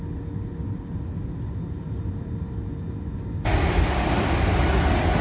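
Steady low rumble of an Airbus A320-family airliner's cabin in flight, with a faint steady hum. About three and a half seconds in it cuts abruptly to the louder running noise inside a train car.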